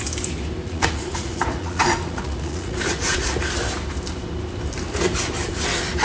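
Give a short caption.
Kitchen knife cutting raw chicken breast into cubes on a cutting board.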